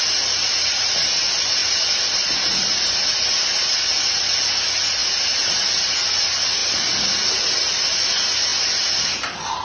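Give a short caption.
Multi-head bottle filling machine filling a row of glass bottles.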